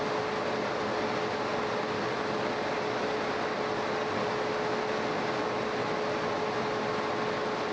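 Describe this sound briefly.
Laser cutter running steadily, a machine sound with several fixed hum tones.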